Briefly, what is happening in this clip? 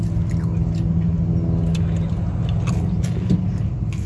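Biting and chewing chicken nuggets, mouth noises with scattered short crunchy clicks, over a steady low hum.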